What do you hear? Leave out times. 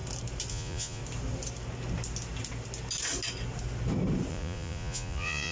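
Clinks and taps of a stainless steel pot and a plastic oil bottle as cooking oil goes into the pot on a gas stove, over a low steady hum.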